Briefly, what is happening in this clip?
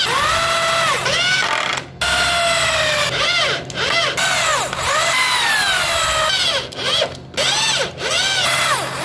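Corded electric drills boring holes into wooden slats in a series of short trigger pulls, the motor whine rising as each run starts and falling away as it stops.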